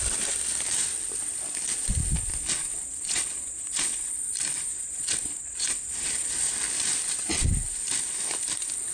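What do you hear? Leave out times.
Crackling, snapping and rustling of dense dry resam fern undergrowth being pushed down and worked through, in many short sharp crackles, over a steady high buzz of insects.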